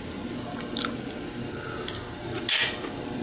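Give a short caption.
A person chewing a mouthful of cooked yellow crookneck squash, with soft, irregular wet mouth clicks and smacks.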